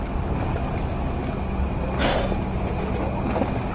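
Steady low hum of a boat engine idling in the harbour. A short noisy burst, like a splash or hiss, comes about two seconds in.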